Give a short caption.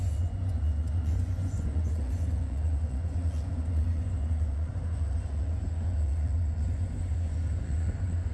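Freight train passing.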